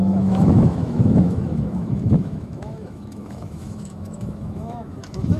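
Indistinct voices with a steady low hum in the first second and a half, then quieter murmuring and a few light clicks.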